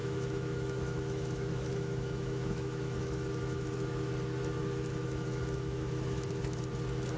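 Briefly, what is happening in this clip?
Speedboat engine running steadily at cruising speed, an even drone over a constant rush of noise, heard from the cockpit behind the windshield.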